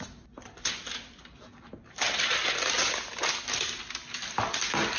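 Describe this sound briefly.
Plastic screen-protector film being peeled and smoothed by hand on an iPad Pro's screen: crinkling and peeling hiss with many small taps and clicks.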